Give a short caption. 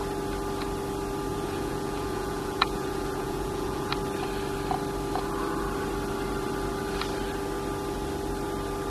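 Steady electrical hum of running lab equipment, holding several fixed tones, with about a dozen small sharp clicks scattered irregularly through it.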